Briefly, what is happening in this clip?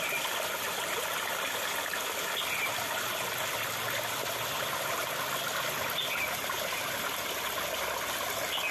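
Shallow rocky stream flowing and trickling between boulders.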